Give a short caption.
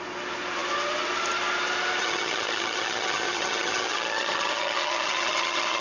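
A click.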